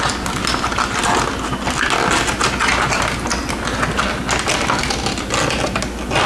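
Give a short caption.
Aluminium foil being slowly peeled off a silicone mold, crinkling in an irregular string of small crackles.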